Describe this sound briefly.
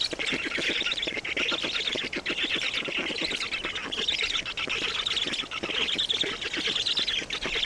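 Black stork chicks calling rapidly and continuously on the nest, begging for food while the adult feeds them.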